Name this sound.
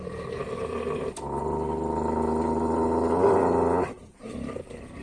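dog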